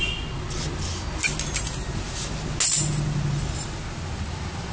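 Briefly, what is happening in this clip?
Metal clinks as a Honda Activa clutch shoe assembly and a metal tool are set down on a concrete floor: two light clicks.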